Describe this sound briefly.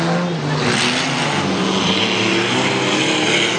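Several stock demolition-derby cars' engines revving up and down together as they drive and ram.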